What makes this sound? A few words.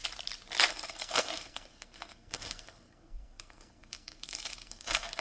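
foil wrapper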